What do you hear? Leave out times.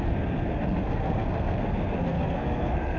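Freight train cars rolling past: covered hoppers and boxcars of a long CSX manifest train. Their steel wheels make a steady, loud noise on the rails, heaviest in the low end.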